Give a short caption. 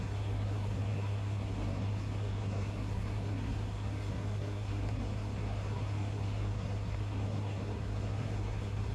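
Tractor engine running steadily under load, a strong low drone heard from inside the cab.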